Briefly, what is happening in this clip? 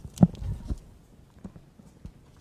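Light handling noise: a few soft knocks and rustles as a cloth-wrapped doll and props are handled close to a microphone.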